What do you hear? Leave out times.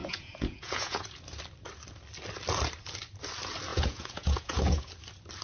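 Bubble wrap and packaging crinkling and rustling as they are handled, with several sharp knocks mixed in.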